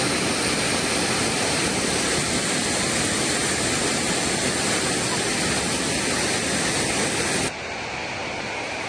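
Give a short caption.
River rapids rushing over rock ledges: a loud, steady rush of whitewater.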